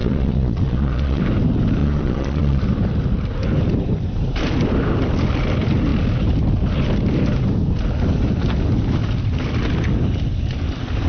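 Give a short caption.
Steady rumble of wind on an action camera's microphone and mountain-bike tyres rolling over a dirt and rock trail at speed, with short clicks and rattles from the bike over rough ground.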